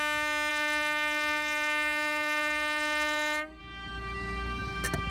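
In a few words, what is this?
air horn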